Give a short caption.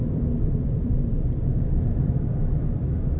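Renault Zoe electric car driving along a road: a steady low rumble of tyre and wind noise that holds level throughout.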